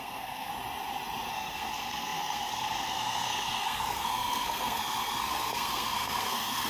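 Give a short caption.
Breville Wake Cup VCF042 teasmade brewing: a stream of hot water running from its spout into a ceramic mug, a steady hiss that grows slowly louder.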